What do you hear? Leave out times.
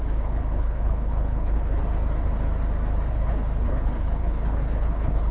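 Büssing DE 74 double-decker bus with its Büssing U10 underfloor diesel engine.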